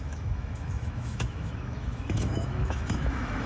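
A few sharp strikes of a long wooden-handled chopping tool into tree roots and soil, the clearest about one and a half seconds in and again near the end, over a steady low rumble.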